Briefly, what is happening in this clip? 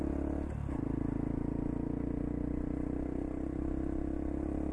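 The engine of a Honda JA45 Cross Cub 110, a single-cylinder running through a Yoshimura aftermarket exhaust and a Wirus Win power filter, under way and pulling steadily. Its note climbs gradually.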